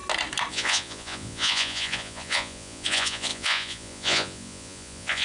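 Three AAA alkaline batteries being pressed into the snug plastic battery compartment of a 2GIG SMKT3-345 smoke detector: a string of small, sharp clicks and taps at irregular intervals as the batteries seat against the contacts.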